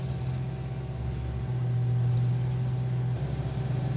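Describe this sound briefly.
A C6 Chevrolet Corvette's V8 idles.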